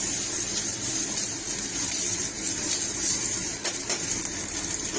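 Fusilli and pine nuts sizzling steadily in a hot skillet while being stirred with a spatula. The spatula knocks or scrapes against the pan a couple of times about four seconds in.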